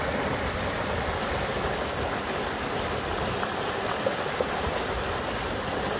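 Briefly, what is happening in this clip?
Steady rushing of a stream's flowing water.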